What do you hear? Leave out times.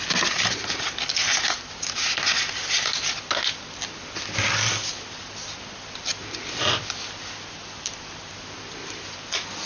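Paper planner pages and a sticker sheet being handled, with rustling, flapping and scattered sharp taps and clicks of fingers and paper on a hard tabletop. A faint steady hum from audio speakers left on runs underneath.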